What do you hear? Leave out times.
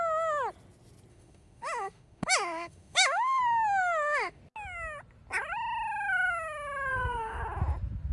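Dog whining.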